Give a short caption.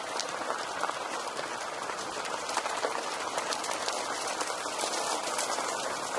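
Car tyres rolling over a loose gravel road: a steady, dense crunching crackle of stones under the tyres, with scattered sharp ticks of pebbles.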